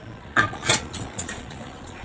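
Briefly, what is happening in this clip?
Hands kneading a damp rice-flour and maida dough in a stainless-steel bowl: faint squishing, with a few light clinks against the bowl.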